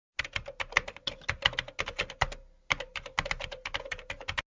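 Rapid typing on a computer keyboard, a quick run of key clicks with a brief pause about halfway through.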